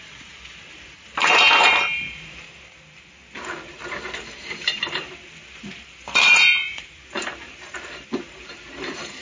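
Roasted cashews and almonds clattering into a stainless-steel mixer jar and against a steel plate, with two loud ringing metal clatters about five seconds apart and lighter clinks between.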